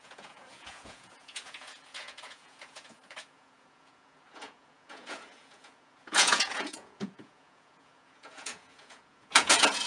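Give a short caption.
A cat grabbing and climbing a cloth curtain: rustling and light clatter.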